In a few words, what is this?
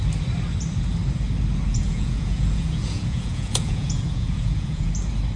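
outdoor ambience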